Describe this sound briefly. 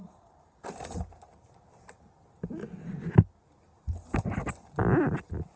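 Rustling and knocking close to the microphone as hands and clothing brush against the phone.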